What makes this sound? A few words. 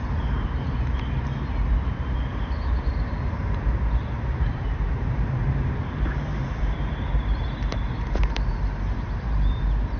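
train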